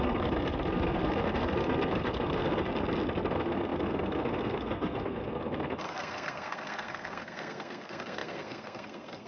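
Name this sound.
marbles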